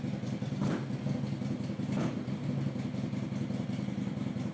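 Harley-Davidson Ultra Classic motorcycle's V-twin engine idling steadily, with two brief louder rushes of noise about one and two seconds in.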